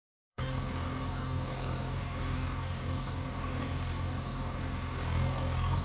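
Steady, loud engine running sound like an idling diesel machine, cutting in abruptly after half a second of silence.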